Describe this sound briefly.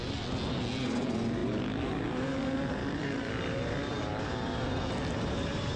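Yamaha WR250 two-stroke single-cylinder dirt-bike engine running hard under race throttle, its pitch rising and falling with throttle and gear changes.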